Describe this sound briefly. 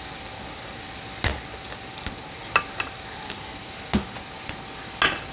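Small plastic slime containers being twisted apart and set down, giving about eight sharp plastic clicks and taps at uneven intervals.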